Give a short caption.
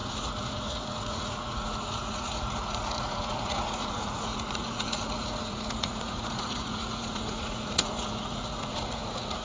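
HO-scale Auscision Tangara model train running on the layout track.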